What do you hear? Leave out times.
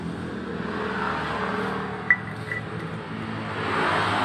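Sharp metallic clinks and taps from the halves of a scooter's CVT pulley being handled, with a scratchy scrubbing sound as a brush cleans out the pulley's bearing bore.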